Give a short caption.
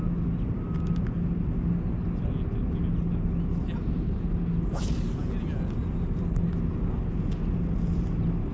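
Steady low engine drone from harbour traffic.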